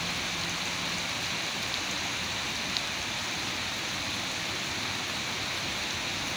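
Heavy rain pouring onto flooded ground and standing water, a dense, steady hiss, with one faint tick about two and a half seconds in.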